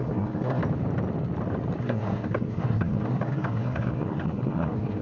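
Hoofbeats of a running horse, a quick regular clip-clop of several strikes a second, over a steady rushing noise.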